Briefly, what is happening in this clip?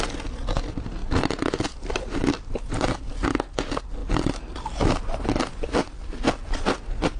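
Crushed ice frozen into a blue slab being bitten and chewed.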